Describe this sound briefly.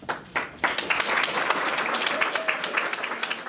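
Audience applauding.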